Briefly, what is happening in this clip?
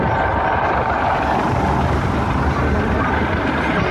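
Coast Guard rescue helicopter hovering with a rescue swimmer on its hoist cable, a steady rotor and engine sound mixed with the chatter of onlookers' voices.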